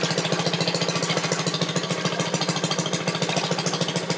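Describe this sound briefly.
Maytag wringer washer's two-stroke gasoline engine running steadily with a rapid, even firing rhythm, driving the agitator and wringer rollers.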